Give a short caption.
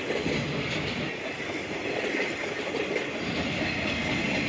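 Freight cars rolling steadily past at close range, with wheel-and-rail rumble and clickety-clack over the rail joints.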